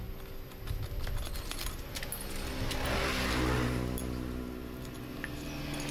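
Small metal engine parts clinking and rattling as they are handled, over the steady hum of a motor vehicle engine running, which swells louder midway.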